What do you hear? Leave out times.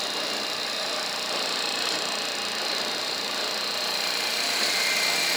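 Twin-spindle CNC wood lathe turning two wooden blanks at once: a steady, loud noise of the cutters shaving the spinning wood along with the machine's running drive, shifting slightly in pitch and loudness as the cut moves along the pieces.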